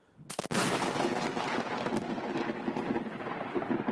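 Very close lightning strike: a sudden sharp crack of thunder about half a second in, followed by a loud, continuous roll of thunder.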